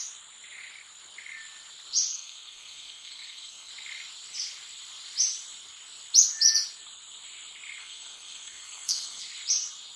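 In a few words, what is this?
bird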